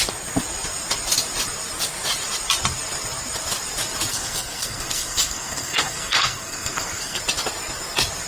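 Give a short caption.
A knife cutting and splitting bamboo by hand.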